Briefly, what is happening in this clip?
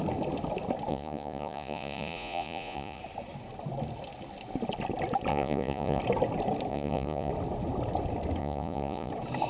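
Scuba diver breathing through a regulator underwater.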